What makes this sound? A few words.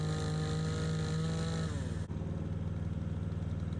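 chainsaw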